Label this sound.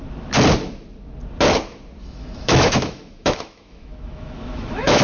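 rifle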